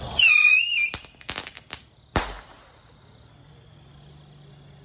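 Firecrackers going off: a loud wavering whistle lasting about half a second, then a few sharp cracks and one loud bang about two seconds in.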